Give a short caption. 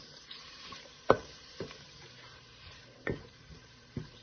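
Wooden spoon stirring squid rings in a stainless steel pot, with irregular knocks and scrapes of the spoon against the pot.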